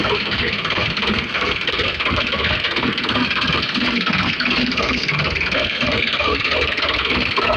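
An engine running with a rapid low thudding, and people talking faintly underneath.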